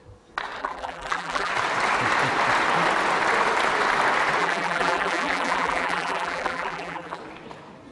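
Arena audience at a snooker match applauding, starting abruptly about half a second in and dying away near the end.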